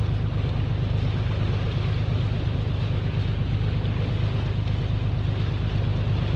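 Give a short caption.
Tour boat's engine running steadily with a low, even drone, under a rushing wash of wind and water noise as the boat moves along.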